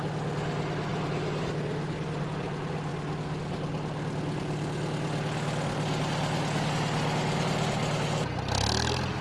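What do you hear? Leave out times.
Farmall M tractor's four-cylinder gasoline engine idling steadily in the cold, with its carburetor icing up a little.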